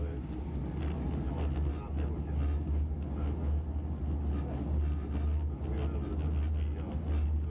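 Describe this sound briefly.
Small diesel railcar heard from inside while under way: a steady low engine drone over wheel and running noise.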